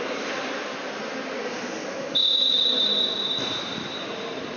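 Referee's whistle blown once: a single long, steady, high blast starting about halfway in and trailing off after about a second.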